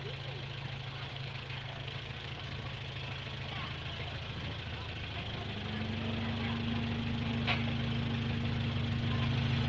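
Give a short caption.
The engine of a miniature steam-style zoo train locomotive idling with a steady low hum.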